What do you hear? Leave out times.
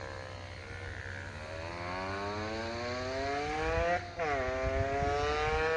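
Aprilia RS50 mk1's 50cc two-stroke single accelerating towards the listener at part throttle, growing louder.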